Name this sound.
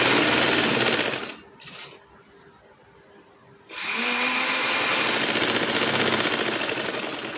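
sewing machine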